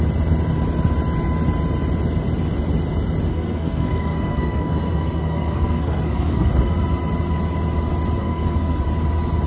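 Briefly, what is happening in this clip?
US Coast Guard helicopter hovering, heard from inside the cabin at the open door: steady loud rotor and engine noise with a constant high whine.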